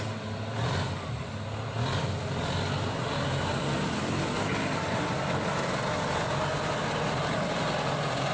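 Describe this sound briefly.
Kubota M95 tractor's diesel engine running steadily as the tractor works through mud.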